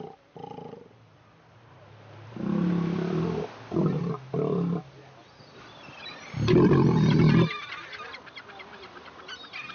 Caleta Portales - Sea Lion
Sea Lion screaming at the port "Caleta Portales" close to Valparaiso.
Recording during the workshop "A Media Voz" by Andres Barrera.
MS Setup Schoeps CCM41+CCM8 in a Zephyx Cinela Windscreen